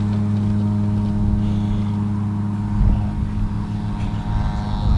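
An engine running at a steady pitch, with low rumbling bumps about three seconds in and again just before the end.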